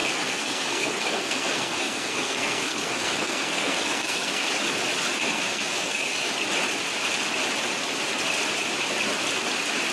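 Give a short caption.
Heavy hail, many stones the size of table-tennis balls, falling densely with rain onto a petrol station's sheet-metal canopy roof and the paving: a loud, steady, unbroken din of countless strikes.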